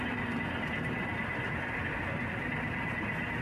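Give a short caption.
O scale model freight train rolling past on the layout: a steady rumble and whirr of wheels on the rails over a low engine-like hum.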